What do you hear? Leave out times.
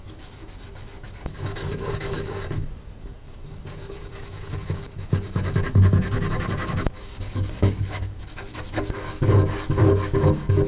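Charcoal scraping across medium-surface drawing paper in bursts of quick strokes, alternating with a hand and fingers rubbing the paper to blend the charcoal.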